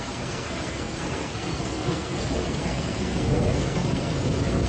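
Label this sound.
thunderstorm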